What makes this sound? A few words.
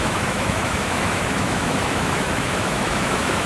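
ambient noise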